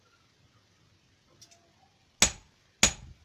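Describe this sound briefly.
Hand hammer striking a metal blade laid on a short steel post used as an anvil.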